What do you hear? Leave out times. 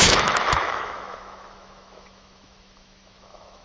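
Three rifle shots.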